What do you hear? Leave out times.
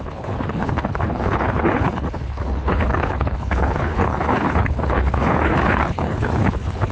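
Wind buffeting the microphone: a loud, uneven rumble that swells and fades in gusts.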